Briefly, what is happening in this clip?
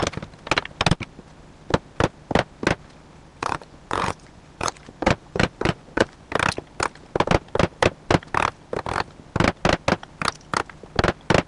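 Mallet striking a chisel over and over, chopping waste out of a half-lap joint in hard maple.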